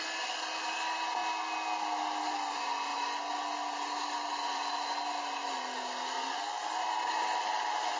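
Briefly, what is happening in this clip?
Small electric motor and fan of a wire-remote tin toy hovercraft whirring steadily.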